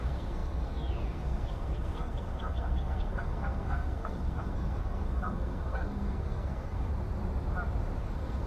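Birds calling over a low steady rumble: scattered distant waterfowl honks, a single falling call about a second in, then a quick run of about eight high chirps.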